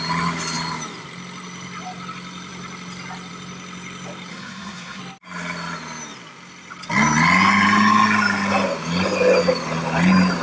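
JCB 3DX backhoe loader's four-cylinder diesel engine running at a steady speed, cutting out briefly about halfway, then louder and revving up and down several times as the loader works.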